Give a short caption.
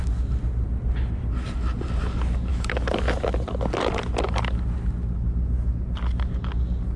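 Handling noise from changing a fishing lure.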